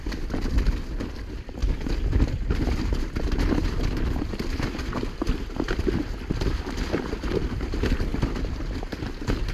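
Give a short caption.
Giant Trance full-suspension mountain bike descending a rough, rocky trail: a steady low rumble with dense, irregular knocks and rattles as the tyres and frame take the rocks and roots.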